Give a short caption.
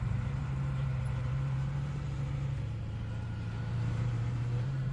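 Engine of a loaded grain truck running under load, heard from inside the cab.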